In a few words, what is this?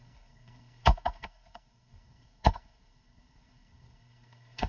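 computer keyboard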